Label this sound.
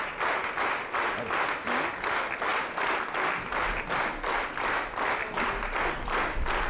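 audience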